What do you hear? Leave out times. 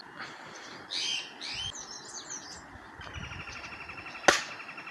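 Small birds chirping faintly and intermittently over a steady background hiss.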